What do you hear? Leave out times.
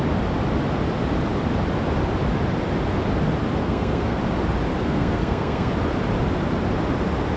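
Steady rushing noise of wind on the microphone of a moving camera, deepest in the low range and unbroken throughout.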